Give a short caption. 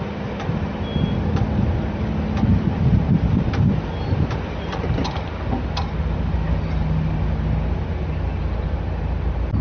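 Approaching CSX diesel freight locomotive sounding its multi-note air horn in two long blasts.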